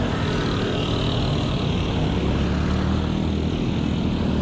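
Steady, loud road-traffic noise heard from a moving bicycle, as motorcycles and cars run close alongside in the next lane.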